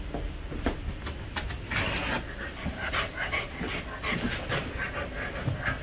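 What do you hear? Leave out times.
Small Shih Tzu–Corgi mix dog panting and snuffling in short, irregular breaths as it mouths and tugs a plush toy.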